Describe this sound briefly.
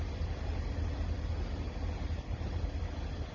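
Heavy ship machinery on a moored bulk cement barge and its tug running steadily: a loud low drone with a faint steady whine above it.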